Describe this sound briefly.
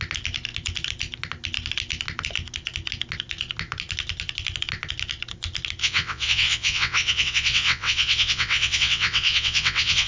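Fast, continuous typing on a NEO80 tenkeyless mechanical keyboard built with a polycarbonate plate, gasket-dumbbell mount and no foam, with lubed and filmed Cherry MX Black linear switches on 63.5 g long springs.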